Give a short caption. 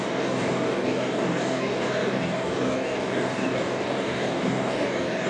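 Small single-engine propeller plane's engine heard from inside the cabin, droning steadily with a constant pitch during a labored climb over the trees.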